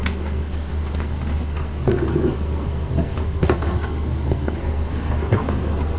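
Sheet of origami paper being folded and creased by hand: scattered soft crackles and rustles, over a steady low hum.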